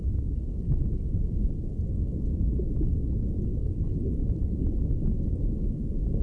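Underwater ambience picked up through a camera's waterproof housing: a steady, muffled low rumble of moving water, with a few faint scattered ticks.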